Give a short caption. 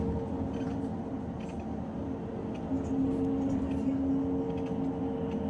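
Cabin noise inside a moving bus: steady engine and road rumble with a humming drone held on two notes, and small rattles.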